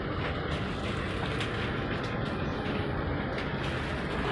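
Steady low rumble and hum inside a standing passenger train carriage, with scattered small clicks and knocks from people moving along the aisle.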